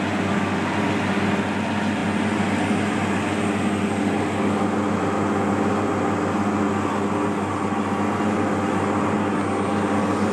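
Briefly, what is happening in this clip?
Asphalt paver's diesel engine running at a steady speed, heard up close from on board the machine.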